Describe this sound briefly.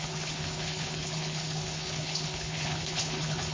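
Battered fritters sizzling in shallow hot oil in a frying pan: a steady hiss with scattered crackles and pops.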